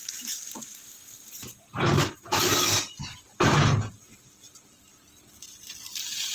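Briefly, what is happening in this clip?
Frying pan of omelette being handled on the stove: scattered clicks and scrapes.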